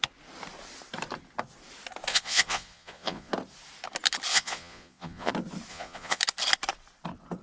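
Clicks, rattles and light knocks from gear being handled close to the microphone, in irregular clusters every couple of seconds.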